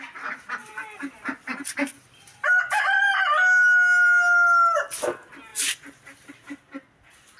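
A rooster crowing once, a few short notes rising into a long held note that cuts off about five seconds in. Before it come a few soft clucks from the hens.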